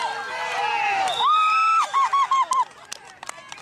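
Sideline spectators shouting and cheering a running child on, several voices overlapping, with one long drawn-out yell about one and a half seconds in followed by a few quick repeated shouts. The cheering dies down near the end, leaving scattered clicks.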